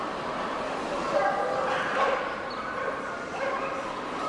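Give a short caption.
Small dogs yapping and barking again and again over the steady chatter of a crowd.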